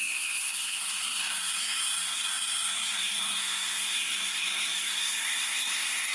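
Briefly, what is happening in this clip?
TASP MMD002 130 W rotary tool spinning free with no load, a steady motor whine.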